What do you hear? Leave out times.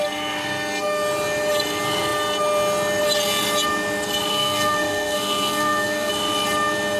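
CNC router cutting a roughing pass in a thick wooden board: a steady machine whine made of several pitched tones that change in steps as the cutter moves, over the rough noise of the bit chipping the wood.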